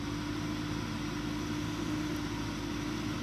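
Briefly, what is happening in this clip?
Diesel engine of a loaded log truck running as it creeps down a steep, muddy slope, its note rising and falling and growing louder as the truck comes closer.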